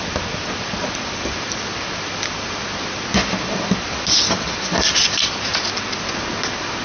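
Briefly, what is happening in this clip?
A sheet of drawing paper being handled.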